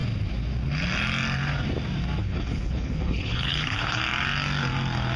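Off-road vehicle's engine revving up and down over and over, its pitch rising and falling every second or two.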